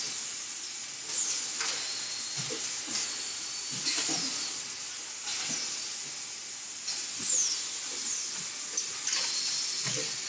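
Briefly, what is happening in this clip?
Bottled water production line running.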